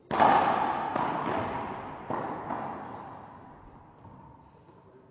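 Racquetball rally in an enclosed court. A loud racquet strike on the serve comes about a third of a second in, followed by several more racquet hits and ball impacts off the walls, each echoing and fading. Short high sneaker squeaks on the hardwood floor are heard as the rally dies away.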